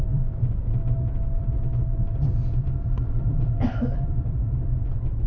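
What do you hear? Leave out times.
Kanazawa Seaside Line rubber-tyred automated guideway train running, heard from inside the car. A steady low rumble is joined by a faint whine of steady pitch that comes and goes.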